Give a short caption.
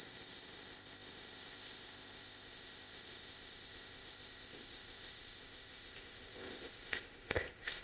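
Dense insect chorus.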